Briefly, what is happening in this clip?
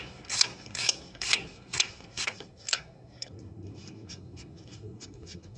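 Socket ratchet clicking as it undoes the top nut of an anti-roll bar drop link, with the link's stud held on its flats by a spanner.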